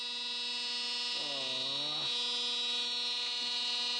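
Spindle of a Makera Carvera Air desktop CNC mill spinning free, not cutting: a steady high whine made of several held tones, left running even though the stop button on top of the machine was pressed. About a second in, a person briefly murmurs.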